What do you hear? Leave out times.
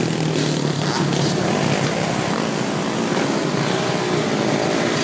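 Several dirt bike and four-wheeler engines running and revving at once, their pitch rising and falling throughout.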